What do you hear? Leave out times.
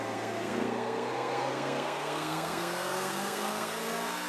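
Twin-turbocharged Ford Shelby GT350's 5.2-litre flat-plane-crank V8 making a full-throttle dyno pull at about 12 pounds of boost.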